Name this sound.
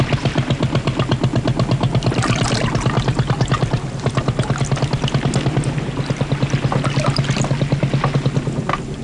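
boat engine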